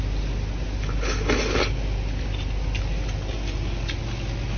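Cutlery against a plate: a few faint light clicks of a fork and spoon, with one brief rustling scrape about one and a half seconds in, over a steady low room hum.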